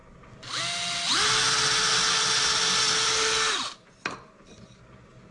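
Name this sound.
power drill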